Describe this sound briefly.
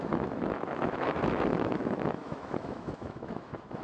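Wind rushing over a bike-mounted action camera's microphone while riding, mixed with the noise of freeway traffic in the lanes alongside.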